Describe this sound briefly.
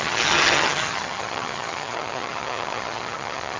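Rough sea and wind around a fishing trawler: waves surge and splash along the hull in repeated washes that build up.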